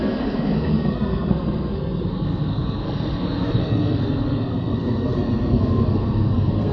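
Radio and electromagnetic emissions recorded near Neptune by the Voyager 2 probe, converted to audible sound: a steady, low rumbling drone that swells and fades slowly, with a faint hissing haze above it.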